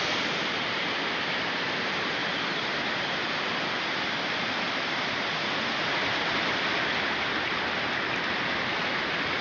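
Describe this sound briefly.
Waterfall and fast stream rushing over rocks, a loud steady roar of water.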